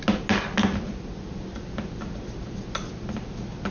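Sharp clicks and taps of a small hex driver and tiny screws being handled while fastening a standoff on a micro drone frame: three close together just under a second in, then a few fainter ticks.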